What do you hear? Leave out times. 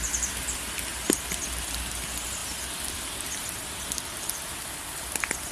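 Rain falling steadily: an even hiss with scattered drops ticking on a surface.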